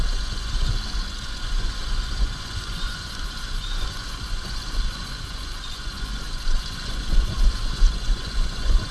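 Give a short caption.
Bajaj Pulsar RS200 motorcycle ridden slowly over a rough, stony dirt track. A steady low rumble with uneven jolts and clatter from the ride is picked up close on the rider's camera.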